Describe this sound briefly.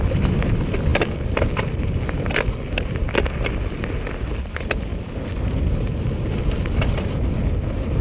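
Mountain bike ridden over a dry, stony dirt singletrack: a steady low rumble of wind on the microphone and tyres on dirt, with scattered sharp clicks and rattles from the bike over the rough ground.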